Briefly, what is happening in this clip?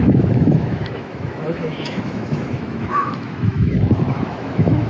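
Wind buffeting the microphone.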